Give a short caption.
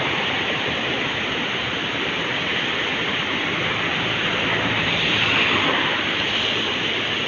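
Floodwater in a creek swollen by continuous rain, rushing fast and muddy over rocks with a steady noise of water.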